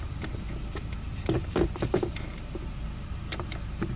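Several sharp plastic clicks and knocks as the glove box and dashboard trim are handled, the loudest bunched about one and a half to two seconds in and a couple more near the end, over a steady low rumble.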